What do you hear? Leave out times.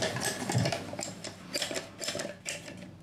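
Irregular clicks and clatters of hard plastic being handled, as a sealant cartridge and the plastic waste fitting are knocked about against the bath.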